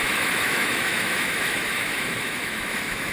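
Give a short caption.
Rushing, churning water of a water-park river rapids, heard close at water level from a tube floating through them.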